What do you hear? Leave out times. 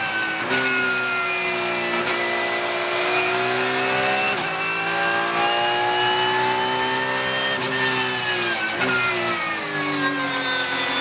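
Porsche 911 GT3 Cup (992) race car's 4.0-litre flat-six engine at racing speed, heard from inside the cockpit. Its pitch falls steeply as the car brakes and climbs in steps through gear changes, dropping and rising again several times.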